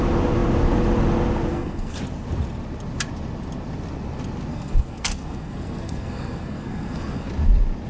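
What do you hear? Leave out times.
A car driving, heard from inside the cabin.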